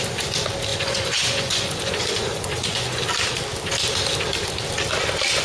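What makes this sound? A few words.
ski poles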